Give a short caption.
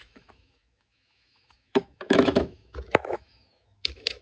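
Clicks, taps and clatter of makeup items being handled: brushes and plastic compacts picked up, set down and opened, in two busy bursts with scattered lighter ticks between.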